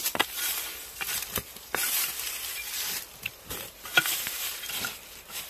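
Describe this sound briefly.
Footsteps crunching through dry leaves and undergrowth: irregular rustles and crackles with a few sharper snaps.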